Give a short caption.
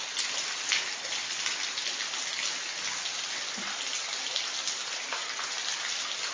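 Soft rain falling steadily, an even hiss with scattered sharp ticks of single drops landing close by.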